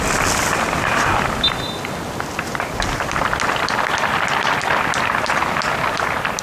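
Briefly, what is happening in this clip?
Scattered applause from a small stadium crowd.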